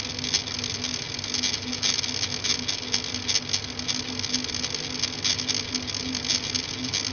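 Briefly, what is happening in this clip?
Steady fine crackling noise over a low steady hum, with no distinct call or event standing out.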